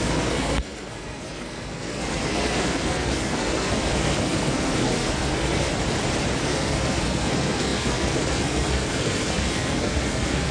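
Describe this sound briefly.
Steady, dense rushing noise of a rainstorm over a flooded road.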